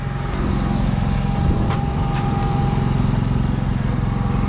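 GenMax GM10500iETC tri-fuel inverter generator, its 458 cc four-stroke OHV engine running steadily on propane, with a thin steady whine above the engine hum. A single sharp click right at the start.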